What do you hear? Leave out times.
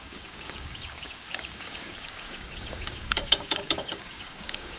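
Scattered clicks and knocks of hands working the controls and fittings of a diesel irrigation pump engine that is not running.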